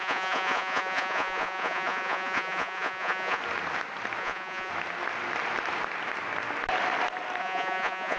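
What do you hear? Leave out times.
Theatre audience applauding, a dense steady clatter of many hands.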